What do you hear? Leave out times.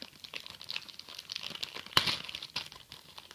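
Clear plastic wrapper around a USB cable being crinkled and torn open by hand, an irregular crackling that goes on throughout, with a couple of sharper snaps.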